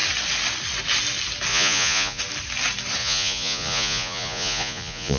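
Plastic bubble wrap rustling and crinkling softly as it is pulled off a candle tin by hand.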